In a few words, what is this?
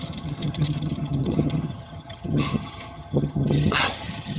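bicycle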